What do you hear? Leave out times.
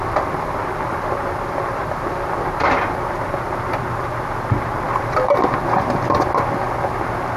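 Kitchen handling noises as minced garlic is spooned from a jar into a frying pan of vegetables.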